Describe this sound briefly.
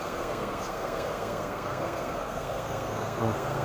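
Steady rush of a swollen, fast-flowing river running in flood.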